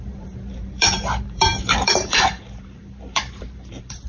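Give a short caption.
Close-up eating sounds: chewing, with scattered sharp clicks and clinks of cutlery on a plate.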